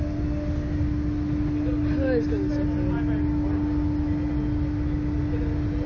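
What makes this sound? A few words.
amusement ride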